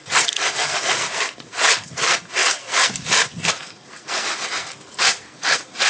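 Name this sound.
scraping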